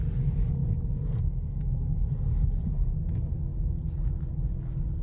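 Car cabin noise while driving slowly: a steady low rumble of engine and tyres, with a few faint clicks.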